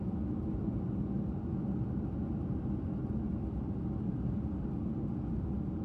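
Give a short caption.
Boeing 737-800 landing, heard from inside the cabin.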